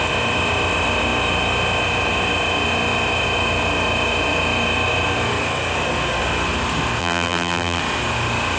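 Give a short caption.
Supermarket low-temperature refrigeration rack's compressors running steadily: a loud mechanical drone with a high whine on top.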